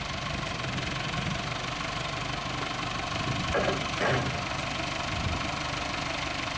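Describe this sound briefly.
Engine of a Sellick SD-80 rough-terrain forklift running steadily as it carries a log.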